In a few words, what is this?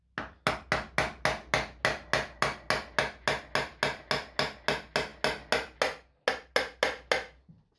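hammer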